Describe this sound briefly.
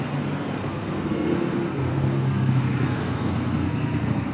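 Street traffic: motor vehicles passing with engines running, their hum swelling and fading over a steady city din.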